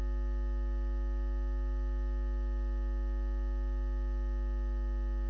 Under the pylons, Waterloo Meadows, Reading, Reading, Reading, UK - Electromagnetic hum
I wanted to hear the electricity that makes all this possible - that makes recording sounds and uploading them to aporee and sharing them online etc. etc. into a feasible thing. I took an electric pickup coil and walked underneath the nearest accessible pylon to my home. You can hear in the recording that I am walking under and around the cables of the pylon; the loudest sounds are when I am standing directly beneath the wires. It's amazing to think of how this sound imbricates all our gadgets and the landscape.